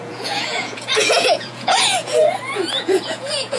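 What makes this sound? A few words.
child laughter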